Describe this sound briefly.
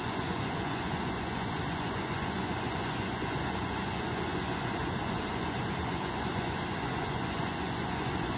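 River rapids rushing over granite boulders, a loud, steady wash of water noise.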